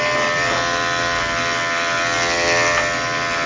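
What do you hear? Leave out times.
Corded electric dog clippers running steadily as they shave a matted coat down close to the skin.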